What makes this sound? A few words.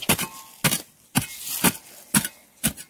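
spade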